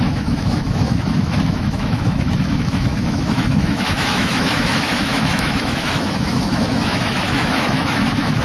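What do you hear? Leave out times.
Wind rushing over the microphone of a leg-mounted camera together with the roll of skateboard wheels on asphalt at downhill speed.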